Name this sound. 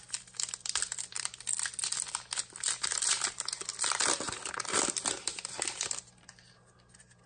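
foil wrapper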